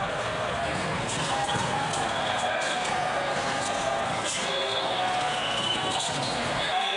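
A volleyball rally in a large, echoing sports hall: sharp smacks of hands on the ball and sneaker squeaks on the court, over a constant chatter of many voices from the surrounding courts and spectators.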